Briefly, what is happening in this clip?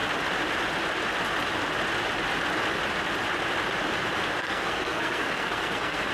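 Steady rain falling, an even constant hiss with no change in strength.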